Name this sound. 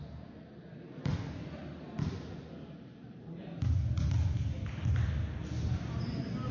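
volleyball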